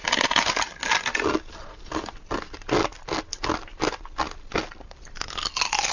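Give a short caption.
Ice being chewed close to the microphone: rapid, continuous crunching of ice cubes.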